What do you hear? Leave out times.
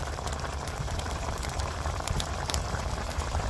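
Peas in onion-tomato masala sizzling and bubbling in a pot over a campfire, with faint crackles.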